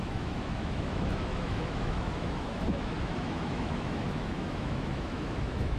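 Burney Falls waterfall and the creek rapids below it rushing, a steady, even roar of water.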